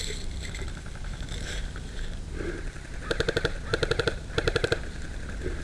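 Airsoft electric gun firing three short rapid-fire bursts in quick succession about halfway through, each burst about half a second of fast clicking shots.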